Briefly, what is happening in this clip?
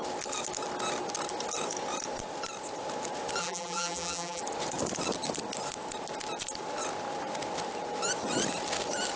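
A hand-held can opener cutting tin cans.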